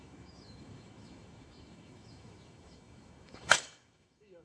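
A slowpitch softball bat striking a pitched 52/300 softball: one loud, sharp crack near the end.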